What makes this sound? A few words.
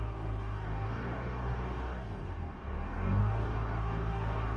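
engine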